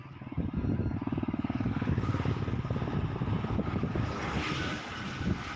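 A bus drives past close by on a bridge, its engine running with a steady fast pulse and a rush of tyres and air that swells as it goes by about halfway through. A three-wheeled auto-rickshaw follows near the end.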